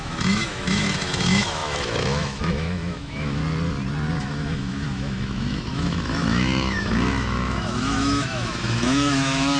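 Small youth dirt bike engines revving, the pitch rising and falling over and over with the throttle. About nine seconds in, one bike comes close and its engine holds a loud, steady, high note.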